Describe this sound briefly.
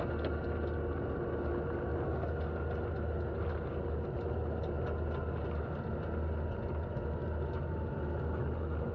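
Takeuchi TL250 compact track loader's diesel engine running under load while its hydraulic skid-steer brush cutter spins, mowing through brush and weeds. Steady engine and hydraulic hum throughout, with many sharp ticks of cut debris striking the cutter.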